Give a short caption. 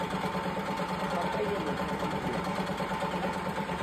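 Grain cutting machine (mush cutter) running steadily under load while processing grain.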